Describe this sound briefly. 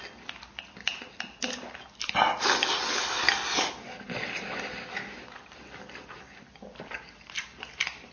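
Eating sounds: chopsticks clicking and scraping against a ceramic rice bowl, with chewing and noisy mouthfuls at intervals.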